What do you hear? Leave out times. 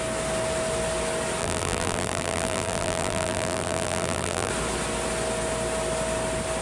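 Viking SR12LP wheel blast machine for propane cylinders running.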